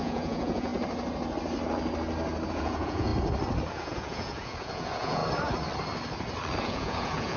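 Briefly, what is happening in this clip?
Helicopter running close by, loud and steady.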